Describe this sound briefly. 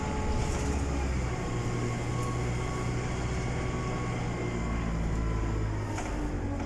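Bus engine and running gear heard from inside the passenger cabin while the bus drives along.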